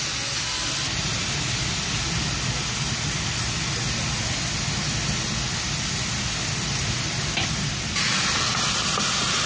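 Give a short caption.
Cabbage and meat stir-frying in a hot wok: a steady loud sizzle and hiss of steam.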